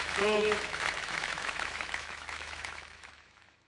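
Audience applause that dies away over about three and a half seconds, with a brief voice calling out from the crowd about half a second in.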